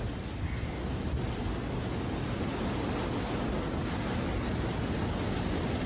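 Hurricane wind and heavy rain: a steady rush of noise with low buffeting from the gusts.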